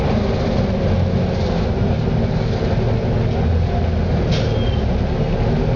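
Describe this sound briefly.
Interior of a 2007 Eldorado National EZ Rider II transit bus under way: its Cummins B Gas Plus natural-gas engine runs steadily beneath a rumble of road noise and cabin rattles.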